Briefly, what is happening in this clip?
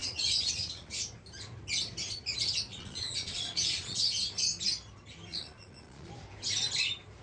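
Small birds chirping in rapid, busy bursts that come in clusters with quieter stretches in between, over a steady low hum.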